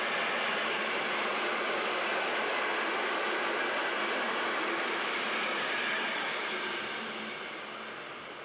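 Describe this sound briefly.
Electric locomotive-hauled passenger train of stainless-steel coaches rolling past close by. Wheel clicks over rail joints come first.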